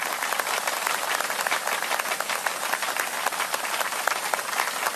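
Applause: many hands clapping at once, a dense, even patter of claps.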